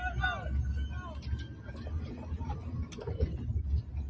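Steady low rumble of a car driving, heard from inside the cabin, with faint voices over it in the first second or so.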